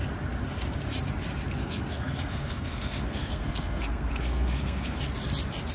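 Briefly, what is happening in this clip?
Toothbrush bristles scrubbing over a cat's teeth: rapid, scratchy rubbing strokes.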